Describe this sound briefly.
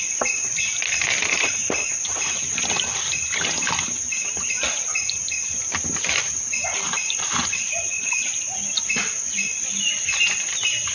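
Steady high-pitched insect chorus, with scattered soft clicks and splashes of olives being rubbed by hand in water in a clay pot.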